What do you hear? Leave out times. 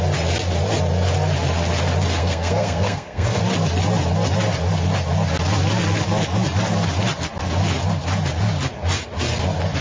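Gas string trimmer running steadily as it cuts dry, overgrown grass.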